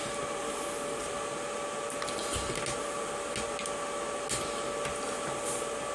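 A steady hum with two tones under a faint even hiss. A few light clicks and taps come about two to four and a half seconds in.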